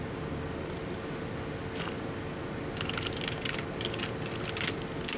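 Computer keyboard typing: a run of key clicks that comes thickest in the second half, with one louder keystroke near the end, over a faint steady hum.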